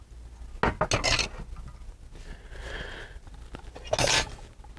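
Stainless steel military canteen cup set down on a tiled tabletop: a sharp clink about a second in, then a few lighter clinks, and a short scrape near the end.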